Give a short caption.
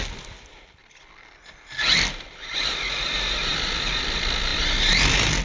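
HPI E-Firestorm Flux RC truck's brushless electric motor and drivetrain whining in runs that rise and fall as it accelerates and slows, with a rumble of tyres on dirt underneath.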